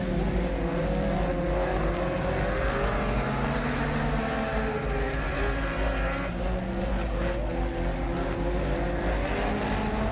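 Honda Civic EG hatchback race car's engine running hard during a dirt-track race, its pitch rising and falling as it accelerates and lifts through the turns.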